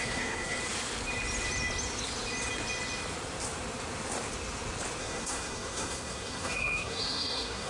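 A swarm of honey bees buzzing steadily around the branch they are clustered on.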